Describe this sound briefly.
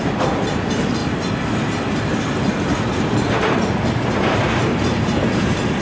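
Freight train passing a grade crossing at close range.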